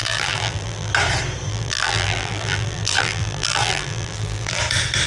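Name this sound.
spoon stirring pot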